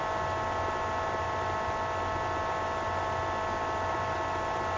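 Steady background electrical hum: a low hum under a cluster of faint, constant high whining tones, unchanging throughout with no other events.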